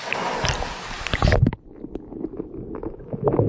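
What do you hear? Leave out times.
Flowing water hissing.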